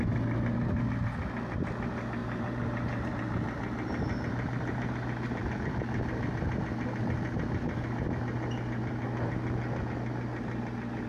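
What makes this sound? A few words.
excavator engine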